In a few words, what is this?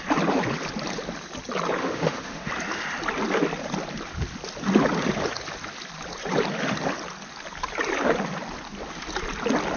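paddle strokes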